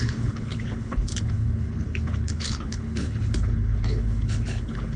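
Light clicks and crackles of a plastic Gatorade Zero bottle being handled as its screw cap is twisted off and the bottle is lifted to drink.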